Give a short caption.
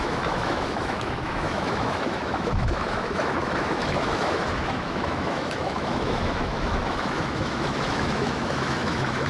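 Wind over open water with small waves washing steadily against the shore.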